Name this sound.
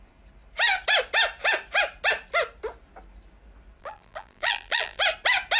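puppy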